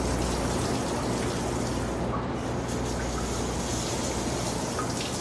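Steady rush of running water, with a low hum beneath it; it cuts off abruptly just before the end.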